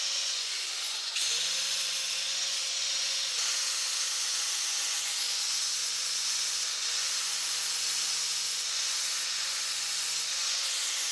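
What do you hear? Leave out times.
Angle grinder running with its disc grinding the forged steel head of a monkey wrench, a steady high grinding hiss over the motor's whine. The motor's pitch sags and recovers each time the disc is pressed into the steel, about a dozen times.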